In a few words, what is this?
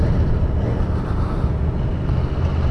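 motorcycle engine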